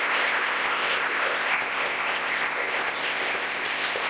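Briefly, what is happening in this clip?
Congregation applauding: many hands clapping at once in a steady, sustained round.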